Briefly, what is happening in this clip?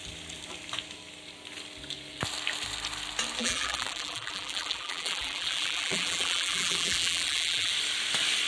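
Marinated chicken pieces sizzling in hot mustard oil with fried onions in a kadai, stirred and turned with a metal spatula that scrapes the pan now and then.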